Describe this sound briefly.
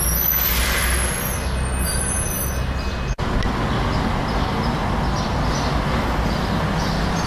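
Steady rumble of road traffic on an overhead road bridge.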